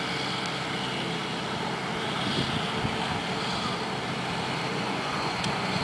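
Heavy truck engine running, a steady drone with no change in pitch.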